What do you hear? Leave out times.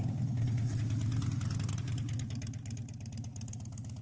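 Harley-Davidson V-twin motorcycle engine running at idle and low riding speed.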